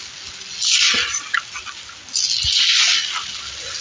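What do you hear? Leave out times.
Close-up eating sounds of rice pancake (chakuli pitha) being bitten and chewed. There are repeated short bursts of hissing and a few light clicks and clinks.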